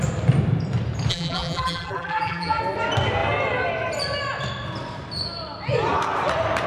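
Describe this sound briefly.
Basketball game play in a sports hall: the ball bouncing on the hardwood court amid players' shouts and calls, echoing in the large room.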